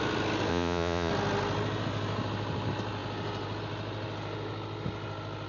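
New Holland 640 tractor's diesel engine running steadily under load while pulling a 13-tine cultivator through the soil, growing slowly fainter as the tractor moves away.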